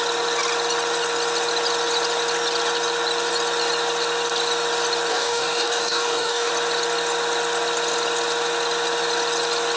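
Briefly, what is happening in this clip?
A steady whine and hiss with several fixed tones.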